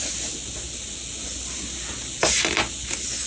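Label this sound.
page turning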